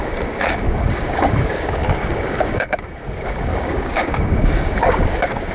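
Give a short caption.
Shovel digging into gravel in a shallow streambed, its blade scraping and clinking on stones in short strokes, over the steady sound of the running stream. The gravel is loose: easy digging.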